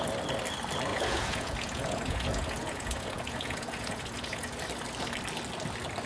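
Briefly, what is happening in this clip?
Water splashing and sloshing as a large hooked stingray thrashes at the surface beside a dock.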